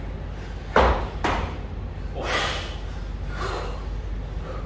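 Short, forceful breaths of a kettlebell lifter holding the bell in the rack position: four sharp puffs, the first and loudest about a second in, over a low steady hum of the hall.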